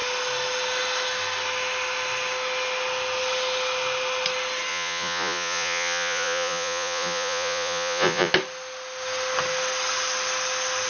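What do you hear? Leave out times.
Dremel rotary tool with a cut-off wheel whining at high speed while cutting PVC pipe.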